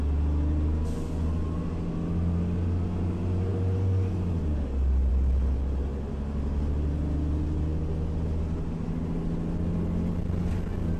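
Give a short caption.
Solaris Urbino 15 city bus's diesel engine idling.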